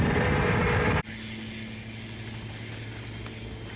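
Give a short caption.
Wind rushing over a handlebar-mounted camera's microphone and knobby mountain-bike tyres rolling on asphalt, with a tyre hum that slowly rises in pitch and gets louder as the bike picks up speed.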